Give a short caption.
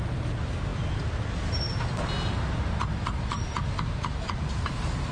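A cleaver chopping a piece of grilled braised pork on a round chopping board.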